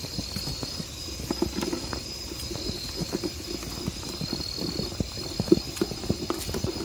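Footsteps on a wet dirt trail: a steady run of irregular scuffs and crunches from walking downhill. Insects keep up a steady high trill behind them.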